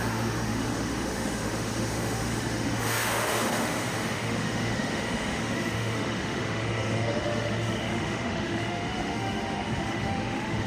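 Yokohama Municipal Subway 4000-series train departing from an underground platform, over a steady low hum. A short burst of hiss comes about three seconds in, and a whine rises in pitch as the train accelerates away.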